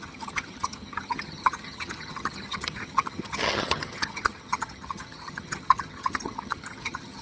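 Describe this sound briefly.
Thirsty dog lapping water from a plastic mug.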